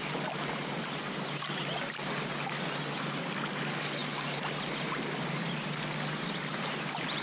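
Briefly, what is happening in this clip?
Water lapping against a plastic kayak hull, with scattered light knocks and clicks on the boat.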